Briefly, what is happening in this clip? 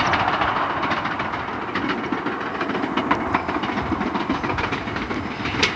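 A train running along the line: steady rumble and rail noise with faint clicks from the wheels.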